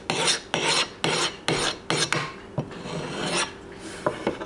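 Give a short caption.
A handheld Work Sharp Field Sharpener's finer abrasive is stroked along the edge of a double-bitted axe, honing it toward a razor edge.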